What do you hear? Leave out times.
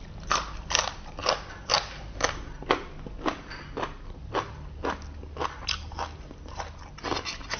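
A person chewing and crunching a mouthful of boiled pork intestines and raw greens.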